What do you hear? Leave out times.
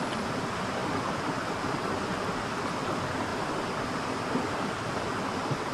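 Steady rushing of a shallow stream running over rocks.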